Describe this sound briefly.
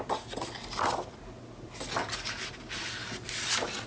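Sheets of patterned paper and cardstock being handled and slid across a cutting mat: a series of short rustles and light taps.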